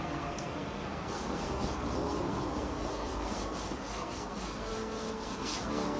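Rhythmic rubbing strokes, about three a second, starting about a second in.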